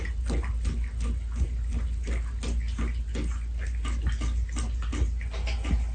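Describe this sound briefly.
Cat lapping water from a bathtub faucet.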